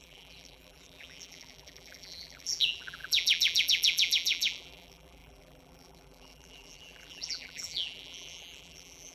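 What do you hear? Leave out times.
Songbirds singing in overlapping phrases.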